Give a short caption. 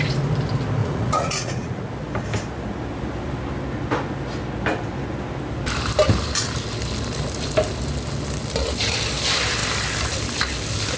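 Beaten egg and rice frying in hot oil in a wok.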